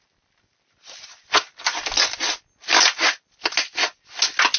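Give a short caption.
Thick glittery slime being squeezed, pressed and pulled by hand, giving rapid crackles and pops.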